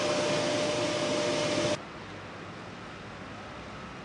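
EF66 electric locomotive's cooling blowers running close by: a loud steady hiss with a single steady whine. About two seconds in this cuts off sharply to a quieter steady rumble of loaded flat wagons rolling past.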